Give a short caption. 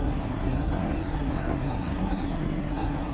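Running noise of a local railcar heard from inside the carriage.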